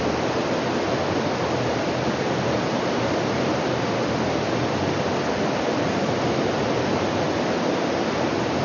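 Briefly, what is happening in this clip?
Stream water rushing in a steady, even flow.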